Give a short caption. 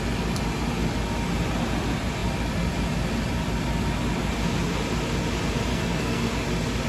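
Shoe finishing machine running with a steady drone, its motor-driven brushes and buffing wheels spinning as a leather sole and heel are held against them.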